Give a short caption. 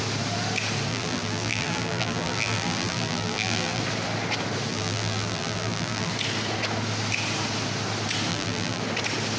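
Small petrol engines on concrete-floor equipment running at a steady speed.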